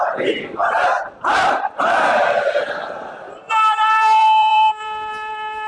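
A crowd of men shouting slogans in loud, ragged bursts. A little under three and a half seconds in, a single long, steady, high held tone with many overtones cuts in and is still sounding at the end.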